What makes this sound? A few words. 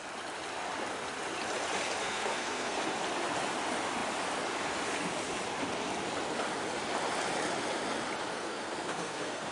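waves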